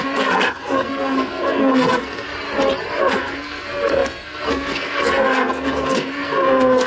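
Stick blender running in a pot of thick soap batter, a steady motor hum whose pitch wavers slightly as it is worked through the batter. Frequent sharp knocks and clicks sound over the hum.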